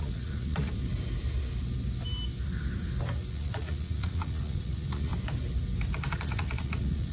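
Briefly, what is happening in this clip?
Short high beeps from the press brake's CNC touchscreen control as its keys are pressed.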